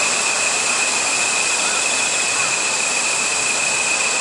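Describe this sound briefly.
Insects singing in a steady, continuous high-pitched drone, two unbroken high tones over a soft hiss.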